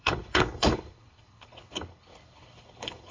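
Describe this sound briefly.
Irregular hollow plastic knocks, clicks and rattles from handling a large plastic funnel in the engine's oil filler neck and a plastic motor-oil jug.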